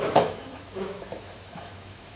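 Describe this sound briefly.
Knocks and handling sounds at a bathroom sink.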